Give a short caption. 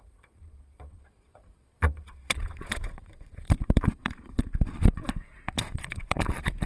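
A hand gripping and moving a GoPro camera in its housing.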